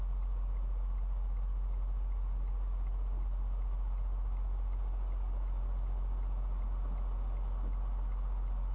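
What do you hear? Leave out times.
Steady low drone of a Detroit DD15 diesel engine running in a Freightliner Cascadia, heard from inside the cab.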